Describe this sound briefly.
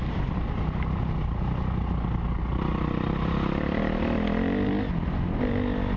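Honda CRF250R four-stroke single-cylinder dirt bike engine running steadily under way.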